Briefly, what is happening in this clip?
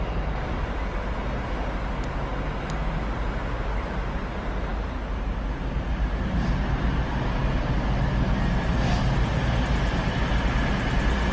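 Class 66 diesel locomotive's two-stroke engine running, growing steadily louder as it approaches at the head of a container train.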